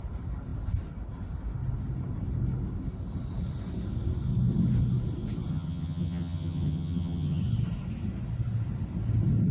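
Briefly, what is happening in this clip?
An insect trilling steadily at a high pitch, broken by a few brief pauses.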